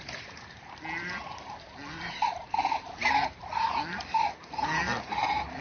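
Muscovy ducks calling: a run of short, repeated calls, about two or three a second, starting about two seconds in.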